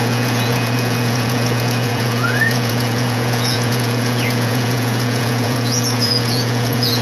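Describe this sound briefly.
Lionel O-gauge model freight train rolling along three-rail track: a steady electric hum and rolling rumble, with occasional short high squeaks.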